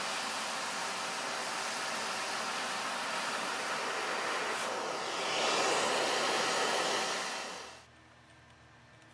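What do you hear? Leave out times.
High-voltage arc from a pole transformer sizzling through a bucket of moist sand, fusing it into glass fulgurites.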